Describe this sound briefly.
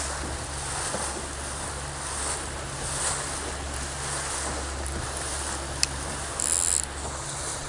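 Outboard motor running steadily at trolling speed, a low even hum, with water rushing past the hull and wind on the microphone.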